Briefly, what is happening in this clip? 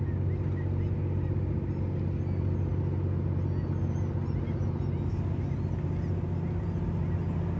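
A steady low motor hum with birds calling now and then.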